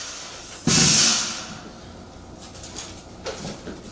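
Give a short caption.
Three loud scraping, hissing noises.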